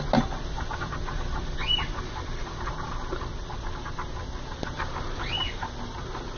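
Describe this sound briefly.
Scattered clicks and knocks at irregular intervals, a few of them sharper and louder, from handling around a wooden record-player cabinet.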